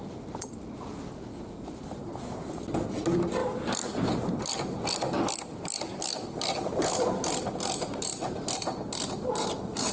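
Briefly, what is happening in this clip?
Ratchet wrench clicking as spark plugs are turned out of an air-cooled aircraft engine's cylinder heads.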